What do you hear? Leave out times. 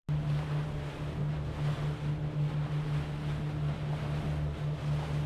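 Boat engine running steadily with the boat underway, a constant low hum under wind and rushing water.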